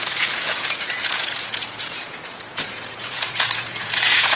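Small fire of sticks and dry fronds crackling, with many small pops throughout. About four seconds in there is a louder burst of crinkling as more dry fronds are laid onto the fire.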